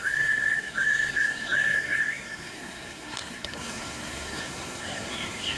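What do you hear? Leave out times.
Forest birds calling.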